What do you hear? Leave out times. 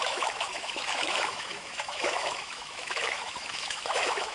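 Paddle strokes in shallow creek water.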